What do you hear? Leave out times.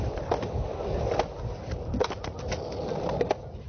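Skateboard wheels rolling over concrete sidewalk in a continuous rumble, with frequent sharp clicks as the wheels cross pavement joints and cracks.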